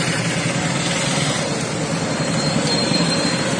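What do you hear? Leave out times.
Busy street traffic: motorcycle and scooter engines running as they ride past close by, over a steady wash of road noise.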